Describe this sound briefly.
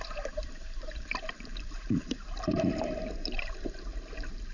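Muffled underwater water noise, sloshing and bubbling, over a steady hum, with a few sharp knocks.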